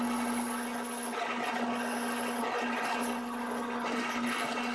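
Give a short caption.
Drill press running and boring holes in small maple pieces.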